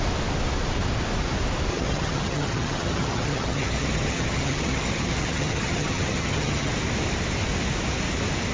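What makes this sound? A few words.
pink noise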